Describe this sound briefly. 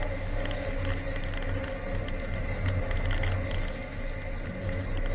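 Ford Sierra Cosworth 4x4's turbocharged four-cylinder engine heard from inside the cabin, driven hard on a gravel rally stage, revs rising and falling through the gears over a heavy low rumble. Frequent sharp ticks of gravel striking the car's underside.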